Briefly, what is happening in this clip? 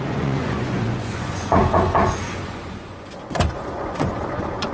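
Vehicle sounds from a truck cab.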